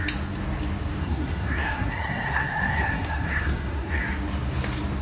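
A rooster crowing once, a drawn-out call about one and a half seconds in, with a few short chirps around it, over a steady low hum.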